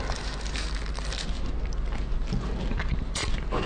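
Close-miked crackles and clicks from a peeled raw spiny lobster tail being handled in plastic-gloved hands, with one sharper click about three seconds in.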